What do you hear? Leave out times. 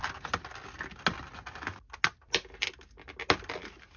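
Hands unboxing a doll from its packaging: scissors snipping, and clear plastic packaging and card rustling and crinkling, with many small clicks and knocks as pieces are pulled free.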